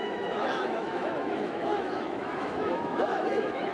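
Crowd chatter: many voices talking and calling over one another at a steady level.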